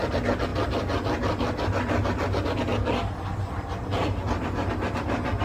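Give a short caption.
Handheld torch flame burning with a steady hiss and a rapid flutter, played over a freshly poured acrylic paint pour.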